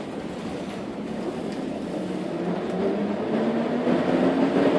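Cabin noise of a Jelcz PR110 CNG city bus under way, its gas-fuelled engine and road noise steady. In the second half the engine note rises and grows louder as the bus accelerates.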